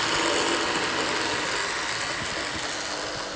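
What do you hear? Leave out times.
Model trains running on track.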